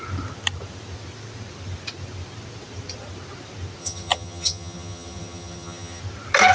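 Sparse faint clicks of small plastic toy-train parts being handled and pulled apart, with a louder pair of clicks near the end.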